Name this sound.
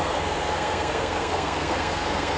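diesel train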